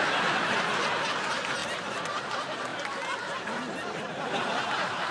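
Sitcom studio audience laughing: a loud burst of crowd laughter that swells up just before and slowly dies away near the end.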